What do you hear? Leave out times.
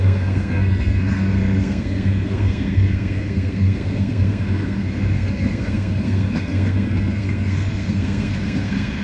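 Freight train wagons rolling past on steel rails, a steady rumble of wheels and bogies.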